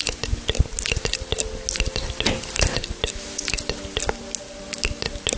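Close-miked ASMR mouth sounds: quick, sharp clicks and pops, several a second at an uneven pace, over a faint steady hum.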